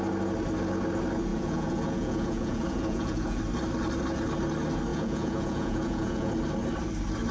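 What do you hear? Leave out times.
Ford Mustang SVT Cobra's 4.6-litre DOHC V8 idling steadily out of its twin exhaust tips, the low idle note wavering slightly now and then.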